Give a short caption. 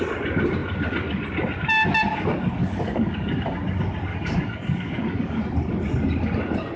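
Wheels of two passenger trains clattering and rumbling on the rails as the trains pass each other on adjacent tracks.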